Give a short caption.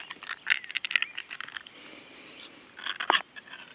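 Ring-pull lid of a tin can being peeled open by hand: a few bouts of metallic scraping and crackling.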